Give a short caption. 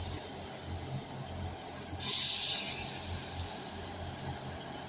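Class 159 diesel multiple unit standing at the platform, its Cummins diesel engines idling with a low, pulsing throb.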